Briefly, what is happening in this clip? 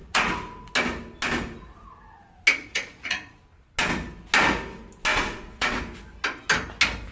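Hammer blows on the steel of a tricycle sidecar near its wheel.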